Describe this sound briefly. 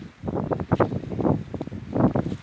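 Wind buffeting the microphone in irregular, closely spaced gusts of low noise.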